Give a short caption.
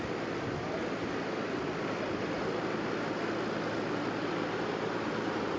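Large Fendt tractor's diesel engine running steadily as the tractor pulls a reversible plough through wheat stubble.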